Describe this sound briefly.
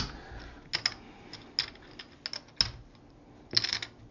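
Casino chips clicking as they are stacked and set down on a felt craps layout while bets are placed across the numbers.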